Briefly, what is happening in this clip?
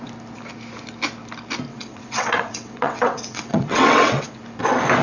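A metal spoon clinking and scraping against a ceramic bowl while eating, with a steady low hum underneath.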